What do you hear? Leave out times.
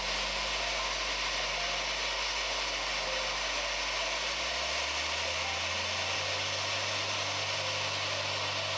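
Steady engine noise from a jet airliner at the gate with a pushback tug hitched to its nose gear.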